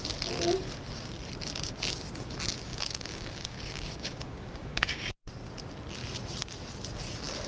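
Hand knitting on circular needles: irregular light clicks of the needle tips and rustling of the wool as stitches are worked, over a steady background hiss. The sound cuts out completely for an instant about five seconds in.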